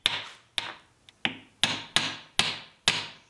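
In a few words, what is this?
hammer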